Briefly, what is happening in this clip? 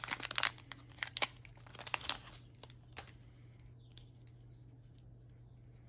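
Plastic wrapper of a Panini Contenders football card pack being torn open and crinkled by hand.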